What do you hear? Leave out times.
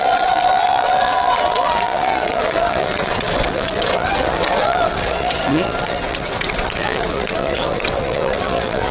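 A crowd of voices shouting and cheering over chatter, with scattered hand claps.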